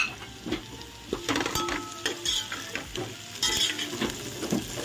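Chopped vegetables sizzling in hot oil in an aluminium pot while a metal spoon stirs them, knocking and scraping against the pot's side and bottom every half second or so.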